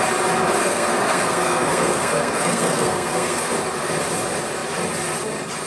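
An old wainwright's bandsaw, about 110 years old, running under its electric motor: a steady mechanical whirr and rumble from the big wheels and blade turning on oil-filled plain bearings. The upper wheel has 1 mm of play on its axle. The sound fades gradually over the last two seconds.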